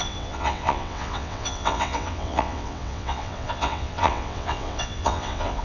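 Light metallic clicks and clinks, about two a second and irregularly spaced, as steel hydraulic hose fittings on a tractor loader are handled and turned by hand, over a low steady hum.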